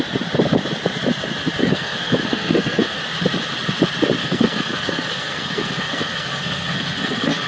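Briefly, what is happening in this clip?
Ford 7.3-litre Power Stroke turbo-diesel V8 idling steadily.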